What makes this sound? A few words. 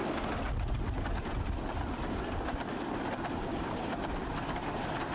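train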